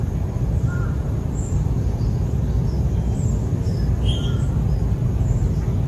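Outdoor ambience: a steady low rumble with a scattering of faint, short bird chirps, two lower ones about a second apart near the start.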